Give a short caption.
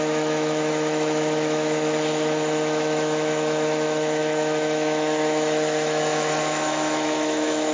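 WOLF AD 510S jointer-planer's motor and cutterhead starting up.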